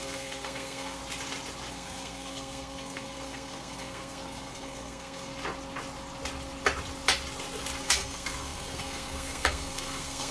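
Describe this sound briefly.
Onion, curry leaves and herbs sizzling in hot oil in a pot, stirred with a spoon that clicks and scrapes against the pot now and then, over a steady hum from a range-hood fan.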